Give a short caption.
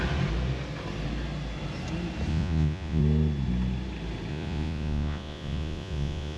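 Land Rover Defender 110 driving in slow city traffic, heard from inside the cab: a steady low engine and road rumble.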